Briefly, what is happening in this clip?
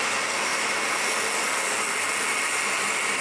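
Several TT-scale model diesel locomotives and their wagons running on a model railway layout, a steady mechanical whirring and rolling from their motors and wheels on the track.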